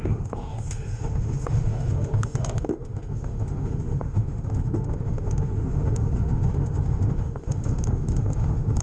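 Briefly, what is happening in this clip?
Wind buffeting the microphone of a camera on a mountain bike moving at speed, a steady low rumble, with the bike's clicks and rattles over a rough gravel and dirt trail.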